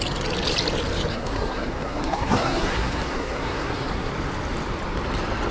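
Steady rush of water pouring through a dam spillway, with a few faint clicks in the first second.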